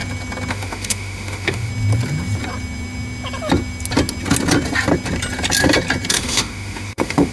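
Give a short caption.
A SAF Presto 185 welding inverter's case being opened: scattered clicks, knocks and scrapes of a screwdriver, screws and the sheet-metal cover being handled and lifted off, over a steady low hum.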